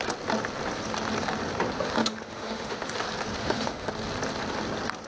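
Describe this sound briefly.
Heavy rain pelting a window, with many sharp taps of drops against the glass over a dense steady patter.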